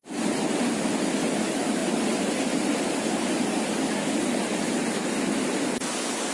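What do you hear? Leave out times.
Rushing water from waterfalls and a cascading rocky stream: a steady, loud wash of noise with no distinct pitch.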